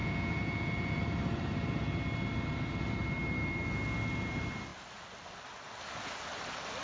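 Helicopter cabin noise: a steady, dense engine-and-rotor drone with a high thin whine. It cuts off suddenly about four and a half seconds in, and a steady rush like fast-flowing floodwater takes over.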